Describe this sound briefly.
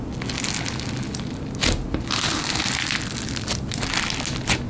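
Clear bingsu slime packed with bingsu beads being pressed, squished and stretched by hand: a dense, irregular crunchy crackle, with sharper pops now and then.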